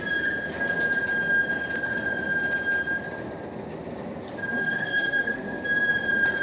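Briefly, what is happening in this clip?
Crane hoist lowering a borewell drilling rig into a well on its cables: a steady, high-pitched metallic squeal held at one pitch, in three long stretches with short breaks, over a low mechanical rumble.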